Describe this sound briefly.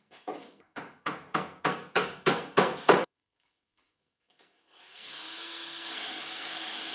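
A mallet tapping a drill bit about a dozen times in quick succession, punching marks for hole locations into a plywood base.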